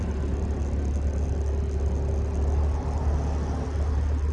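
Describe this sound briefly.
Yamaha motor scooter underway on an open road: a steady rumble of wind and road noise on the microphone, with the scooter's small engine running under it as it gathers speed.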